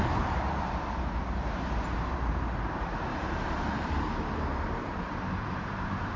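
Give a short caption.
Road traffic passing on a city street: several vehicles go by one after another, their rush swelling and fading.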